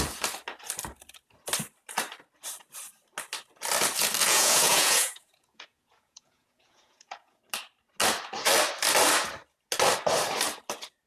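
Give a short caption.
Packing tape being cut and ripped off a styrofoam shipping box and crumpled up: a string of short rips and crackles.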